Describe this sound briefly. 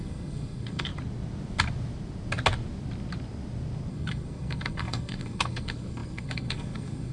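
Typing on a computer keyboard.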